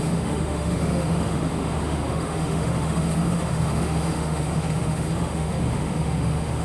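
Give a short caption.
A steady low hum with a constant background rumble, unchanging in level.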